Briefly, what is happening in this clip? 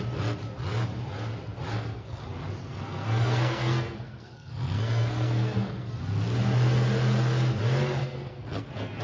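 Monster truck engine revving hard and continuously while the truck spins donuts, its pitch rising and falling with the throttle.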